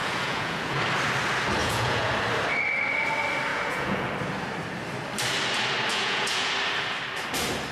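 Ice hockey play on a rink: a steady scraping rush of skates on ice, a short whistle blast about two and a half seconds in, and several sharp clacks of sticks and puck a few seconds later.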